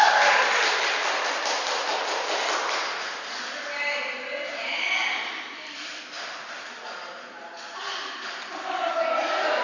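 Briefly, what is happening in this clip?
Small dog barking in short bursts while running an agility course, mixed with a handler calling out commands.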